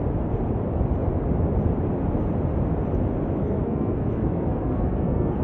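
Wind buffeting the camera's microphone: a steady low rumble.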